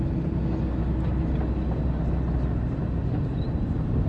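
Heavy tracked armored vehicles, an armored D9 bulldozer and a Merkava tank, running their diesel engines with a steady low drone.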